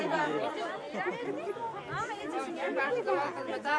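Several people talking over one another at once: continuous overlapping chatter.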